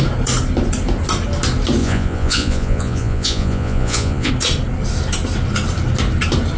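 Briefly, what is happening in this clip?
Close-up eating sounds: hand-eating of rice and chicken curry from steel plates, with many small wet clicks and smacks of chewing and fingers working the food against the metal.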